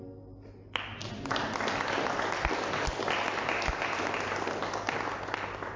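Audience applauding, starting suddenly about a second in and cutting off abruptly near the end.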